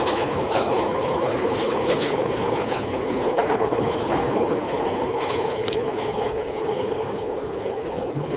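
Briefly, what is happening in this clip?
London Underground 1973 Tube Stock train heard from inside the carriage, running through a tunnel: a loud steady rumble with a droning hum and scattered clicks of the wheels over rail joints.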